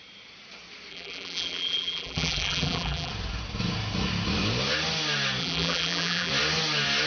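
Hero Splendor Pro's single-cylinder four-stroke engine starting about two seconds in, then revved in several quick throttle blips before settling to idle. The engine is burning oil and smokes heavily from the silencer.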